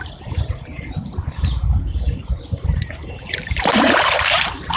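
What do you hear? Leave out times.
A hooked wels catfish thrashing at the water surface during the fight, splashing.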